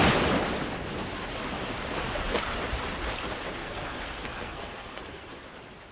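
A rush of noise that peaks at the start and slowly fades away, with a faint tap about two and a half seconds in.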